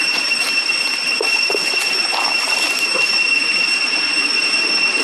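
Steady high-pitched insect drone in forest, typical of cicadas, running evenly throughout, with two short chirps about a second in.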